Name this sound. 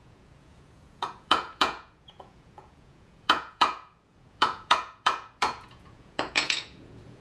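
hammer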